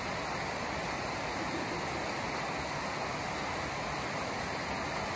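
Steady rushing of a waterfall, an even roar of falling water with no breaks.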